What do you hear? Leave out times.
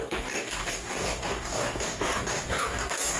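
Scissors cutting through thin cardboard: an irregular string of snips and crunches.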